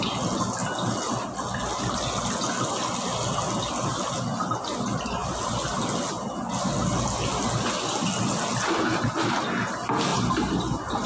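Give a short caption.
Kitchen tap running steadily into a sink while dishes are washed.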